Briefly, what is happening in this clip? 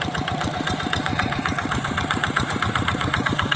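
Two-wheel hand tractor's single-cylinder diesel engine running steadily under load as it works a flooded rice paddy, with a rapid, even firing beat.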